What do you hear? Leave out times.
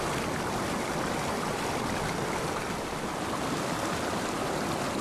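Small mountain creek running over rocks, a steady rushing wash of water.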